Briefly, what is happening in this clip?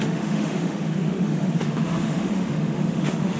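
Steady rushing of wind and lapping pool water on an action camera's microphone.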